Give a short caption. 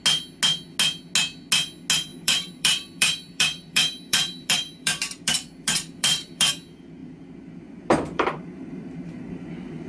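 Hand hammer striking a red-hot steel blade on an anvil, forging the bevels into the cutting edge of a nakiri kitchen knife.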